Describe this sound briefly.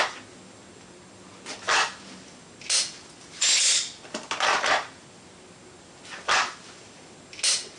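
Pistol dry-fire practice: about ten sharp clicks and short scraping rattles at uneven intervals. They come from the trigger snapping on an empty chamber, the slide being racked to recock it, and the pistol being drawn from and pushed back into its holster.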